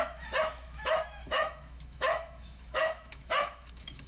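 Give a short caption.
A small dog barking: about fourteen short, sharp, high-pitched barks in several quick runs.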